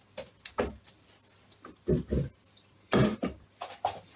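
Scattered metallic clicks and clunks of a Triumph Trident T150V's new primary chain and chainwheel being worked onto the sprockets by hand, with a louder clatter a little after three seconds in.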